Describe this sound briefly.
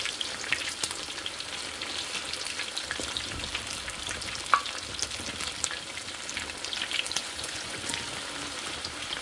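Chicken wings frying in hot oil: a steady sizzle full of small crackling pops.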